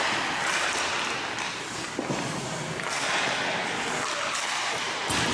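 Ice hockey rink sounds: skate blades scraping the ice, with a few sharp stick-and-puck knocks.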